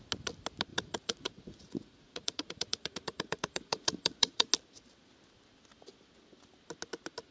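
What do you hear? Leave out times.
An axe chopping and hewing a pine log.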